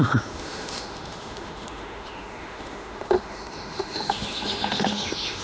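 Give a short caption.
Footsteps and rustling through tall grass and undergrowth, with a few sharp knocks.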